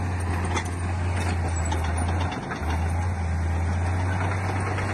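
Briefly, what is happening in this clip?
Heavy diesel earthmoving machinery running.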